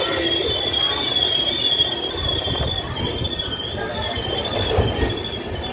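Indian Railways passenger coaches rolling along the platform track with a rumble, under a high, wavering metallic squeal from the wheels and brakes, typical of a train slowing on arrival.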